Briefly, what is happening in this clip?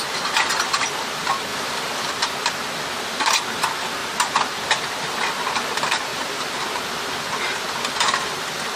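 Thin metal panels of a folding wood stove clinking and scraping against each other as they are unfolded and slotted together, with irregular sharp metallic clicks.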